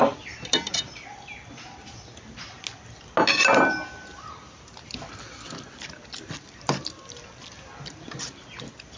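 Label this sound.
steel dishes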